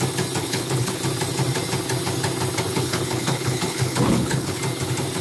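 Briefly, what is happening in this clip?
CNY portable computerised embroidery machine stitching at speed, a fast steady needle rhythm that runs smoothly without a break, showing the repaired machine working again.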